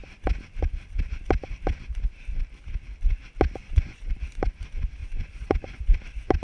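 A runner's footfalls on a grassy dirt trail, a regular thud about three times a second, with a low jolting rumble from a body-worn camera bouncing at each stride.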